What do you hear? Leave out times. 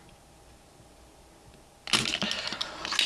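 Desoldering pump (solder sucker) working on a perfboard joint.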